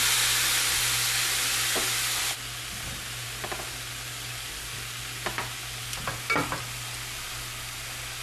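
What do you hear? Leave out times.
Chicken pieces sizzling in a hot pot as they are laid in, a steady hiss.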